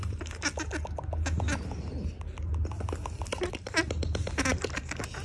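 A baby monkey giving short, high little calls in quick runs, with clicks and rustling from being held right against the microphone.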